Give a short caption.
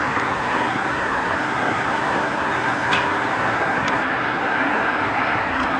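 Steady city traffic noise, with a few faint clicks.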